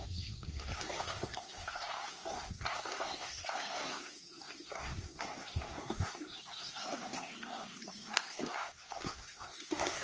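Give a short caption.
Shallow muddy water sloshing and splashing around the legs of people wading through a drained swamp.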